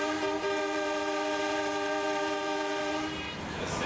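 Horn of a 400-class Redhen railcar, heard from its driving cab, sounding one long steady blast that stops about three seconds in, then a short blast near the end. It is a warning for a road level crossing just ahead.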